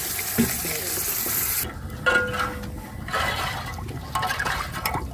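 Water pouring in a steady stream from a large plastic jug into a pot of curry, stopping abruptly about two seconds in. After that, a metal ladle stirring and clinking in the metal pot.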